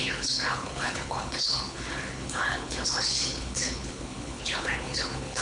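A young woman whispering, soft breathy speech.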